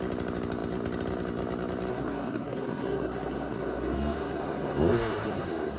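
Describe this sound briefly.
Two-stroke chainsaw primed with petrol and pull-started: several short pulls on the cord.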